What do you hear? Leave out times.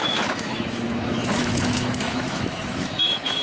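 Indistinct voices and the rustle and handling noise of fish being picked out of a fishing net, in irregular bursts.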